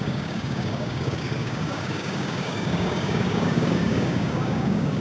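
Wind rumbling on the microphone of a camera moving along the street, over traffic noise; it grows louder and is loudest about three and a half seconds in, as a small box truck passes close alongside.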